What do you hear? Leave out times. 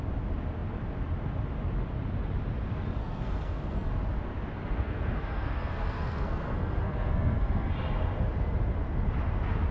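Car driving along a city street: a steady low rumble of road and engine noise.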